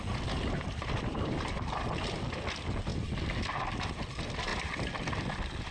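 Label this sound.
mountain bike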